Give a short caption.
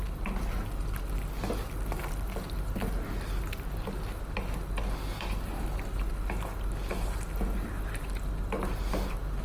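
Wooden spoon stirring a thick, simmering sausage, tomato and baked-bean mixture in a non-stick frying pan: quiet, scattered soft ticks and wet squelches from the spoon and the bubbling sauce.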